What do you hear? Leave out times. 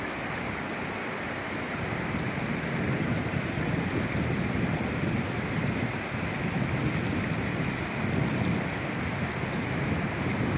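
Steady rush of a creek's flowing water.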